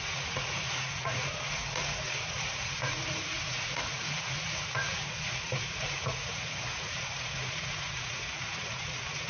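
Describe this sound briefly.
Okra stir-frying in a nonstick wok on a gas stove: a steady sizzle.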